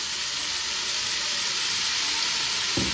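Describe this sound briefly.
Broad beans and dill sizzling in a pot, a steady hiss, while a spoon stirs them together with rice, giving a few light knocks against the pot.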